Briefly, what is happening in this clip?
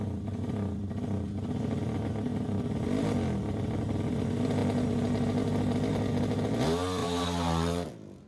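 Honda 300 cc drag-race motorcycle engine running, its revs rising and falling in repeated short blips.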